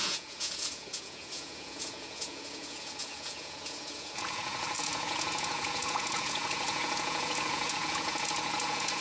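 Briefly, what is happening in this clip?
An engine running at a steady speed, joined by two louder stretches of hissing noise with clicks.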